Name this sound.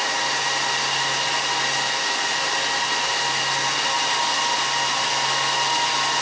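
server fan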